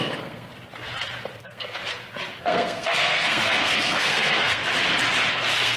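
A dog carrying and nosing a capped plastic bottle filled with dry kibble across a concrete floor: the bottle knocks and scrapes on the concrete while the kibble rattles inside. The clatter becomes louder and denser about three seconds in.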